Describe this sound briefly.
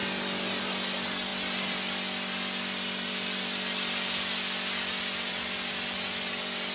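Pressure washer running continuously: a steady motor-and-pump hum under the hiss of the high-pressure spray and foam lance jetting onto a car's bodywork.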